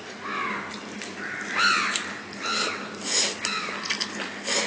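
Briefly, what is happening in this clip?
A hand squishing and mixing cooked rice with a leafy green stir-fry on a plate: soft wet squelching sounds.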